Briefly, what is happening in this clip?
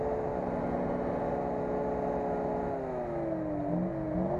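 GAZ-66 truck's engine revving under load in deep mud.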